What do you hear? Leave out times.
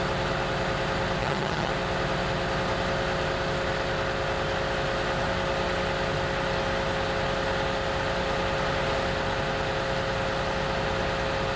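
Ropa Maus 5 beet cleaner-loader running steadily, a constant engine note with a steady tone held over it while its loading boom swings.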